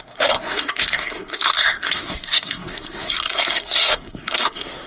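Irregular crunching and scraping on wet gravel and rock, a few short crunches a second.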